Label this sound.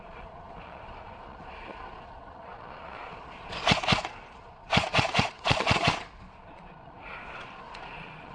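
airsoft gun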